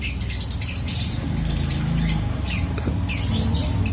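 Scratchy rustling of fingers rubbing and tickling a kitten's fur, in quick irregular strokes.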